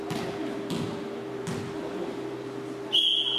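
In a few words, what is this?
whistle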